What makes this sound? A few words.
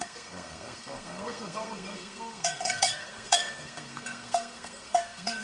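cowbell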